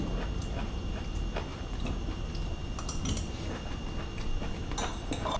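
Stainless steel fork and spoon clinking against a ceramic plate and soup bowl while eating: scattered light clicks, more of them in the second half.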